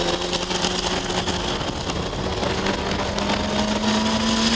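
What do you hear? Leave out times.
Kawasaki ZX-6R 636 sportbike's inline-four engine running at riding speed, its pitch rising and falling with the throttle through the bends, under a constant rush of wind on the bike-mounted microphone.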